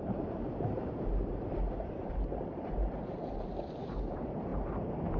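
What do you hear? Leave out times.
Surf and whitewater rushing around a surfboard, heard through a camera mounted on the board's nose, with wind buffeting the microphone in low gusts.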